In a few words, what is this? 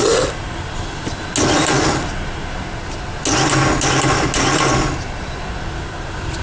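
mixer grinder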